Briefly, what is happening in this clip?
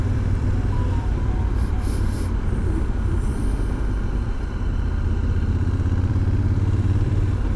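Honda Africa Twin's parallel-twin engine running under way.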